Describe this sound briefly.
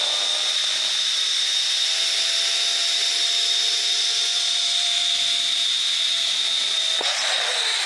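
Zip line trolley pulleys whirring along the steel cable at speed. The sound is a loud, steady, high whine that starts suddenly, and a lower tone climbs slowly as the rider picks up speed.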